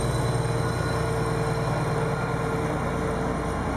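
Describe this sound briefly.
DB class 218 diesel-hydraulic locomotive passing with a passenger train.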